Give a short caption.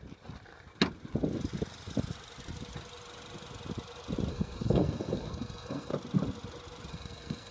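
2010 Acura RDX's turbocharged four-cylinder engine idling while the hood is raised.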